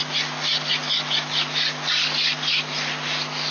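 Whiteboard eraser rubbed back and forth on a whiteboard: about a dozen quick, faint scrubbing strokes, about four a second, stopping about two and a half seconds in.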